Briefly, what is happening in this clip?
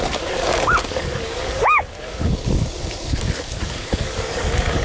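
Mountain bike rolling over a dry dirt and gravel trail: steady tyre crunch and frame rattle with many small knocks from bumps.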